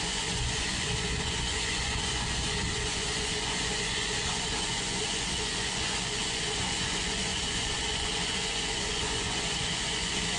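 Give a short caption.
Steam locomotive and train.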